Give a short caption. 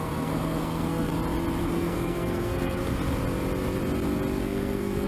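1.6-litre Mazda Miata four-cylinder engine at racing speed on track, heard from inside the car. The engine note climbs slowly through long pulls.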